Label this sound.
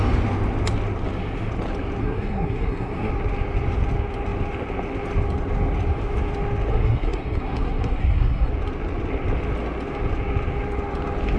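riding noise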